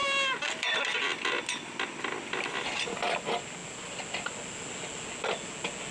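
Scattered sharp metallic clinks and knocks from work on a steel electricity pole and its wire fittings, a handful of separate strikes spread over several seconds, over a faint steady high tone.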